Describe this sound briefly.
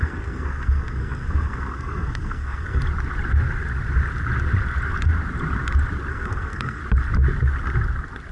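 Muffled underwater sound as heard by a camera in its waterproof housing: water moving against the housing, with irregular low thumps and knocks over a steady hiss.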